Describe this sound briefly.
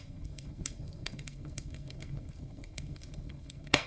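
Wood campfire crackling: many small crackles over a steady low background.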